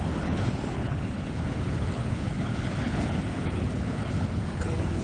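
A stream of Harley-Davidson touring motorcycles passing one after another at low speed, their air-cooled V-twin engines running in a steady, dense low rumble.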